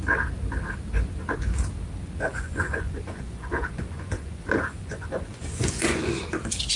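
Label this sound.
pen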